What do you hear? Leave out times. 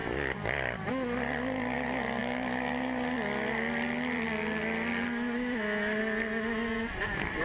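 Onboard sound of a small motocross racing bike's engine held at high revs. Its pitch stays nearly level, with short dips and steps up and down as the throttle and gears change. A rushing noise, typical of wind on the mounted camera, runs under it.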